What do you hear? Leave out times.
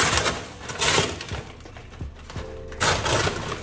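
Kraft paper wrapping rustling and crinkling as it is pulled and torn off a tall potted plant, in several loud bursts.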